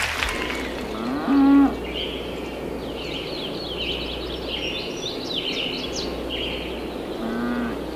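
Cow mooing twice, two short calls about six seconds apart, with birds chirping in between.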